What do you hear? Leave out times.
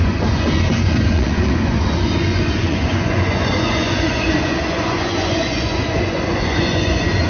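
Double-stack intermodal well cars of a freight train rolling past close by: a steady heavy rumble of steel wheels on rail.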